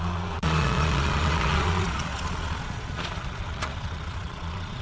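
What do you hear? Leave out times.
Kubota M6040 tractor's diesel engine running under load while it pulls a disc harrow, its note rising and falling a little.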